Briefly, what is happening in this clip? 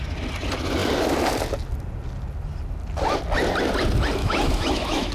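Traxxas Rustler 4x4 electric RC truck being driven hard on loose dirt: the motor whine rises and falls in several bursts as the throttle is worked, with tyres scrabbling on the dirt. Heavy wind rumbles on the microphone throughout.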